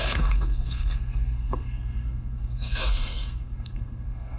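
Brief rustling noises as a person gets up and moves about, one burst at the start and another about three seconds in, with a light click shortly after.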